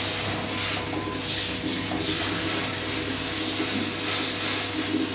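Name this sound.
water spray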